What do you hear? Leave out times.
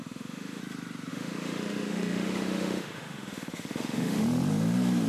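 Quad bike engine coming closer and revving up and down as it drives up.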